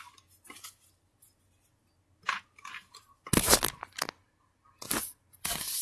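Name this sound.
handling noise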